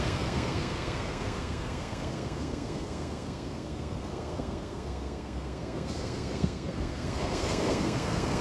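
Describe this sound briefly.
Ocean surf breaking on a beach.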